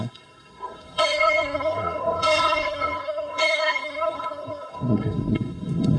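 A single church bell hung on a post, struck by hand three times about a second and a quarter apart, each stroke ringing on into the next before the ringing fades out about four and a half seconds in.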